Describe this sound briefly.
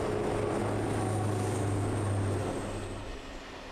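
Freight train passing close by.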